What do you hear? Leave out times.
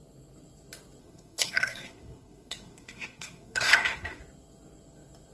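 Sharp taps of a steel spoon cracking eggshells, with wet squishing as an egg is pulled open and its contents drop into a steel mixer jar.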